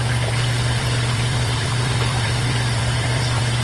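Glassblowing bench torch burning steadily with a constant rushing hiss, over a low steady hum.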